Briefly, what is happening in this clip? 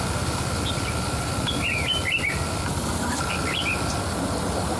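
Red-whiskered bulbul calling faintly.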